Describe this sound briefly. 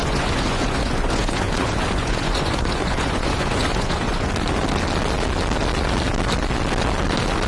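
Loud, steady wind noise on the microphone of a motorcycle riding at speed, with the bike's engine and road noise underneath.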